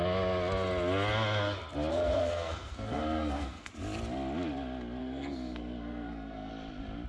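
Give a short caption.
Dirt bike engine revving hard on a steep hill climb.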